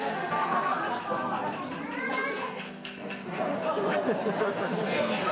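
Several people's voices chattering at once in a large hall, with no single clear speaker.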